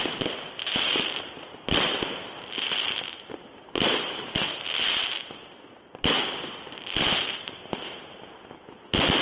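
Fireworks display: aerial shells fired in a sequence, a sharp bang about every two seconds, each trailed by a hissing crackle that dies away.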